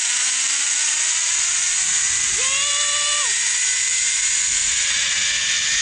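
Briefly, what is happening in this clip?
Zip line trolley pulleys running along the steel cable: a whine that climbs in pitch as the rider gathers speed, holds.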